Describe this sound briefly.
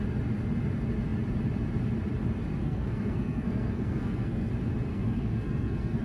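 Airliner cabin noise at a window seat beside the wing: the steady rumble of an Airbus A350-900's Rolls-Royce Trent XWB engines and rushing air, with a steady low hum.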